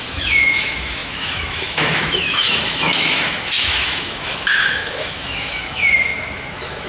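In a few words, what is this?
bird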